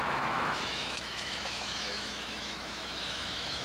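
Steady rush of outdoor noise from passing highway traffic, a little louder for the first moment, with a couple of faint clicks about a second in.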